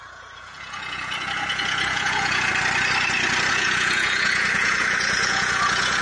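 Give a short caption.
New Holland 3230 TX Plus tractor's three-cylinder diesel engine running while it pulls a tined cultivator through the soil.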